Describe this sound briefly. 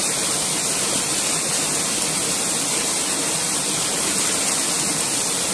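Mountain river rushing over rocks through a small cascade: a steady, even rush of white water.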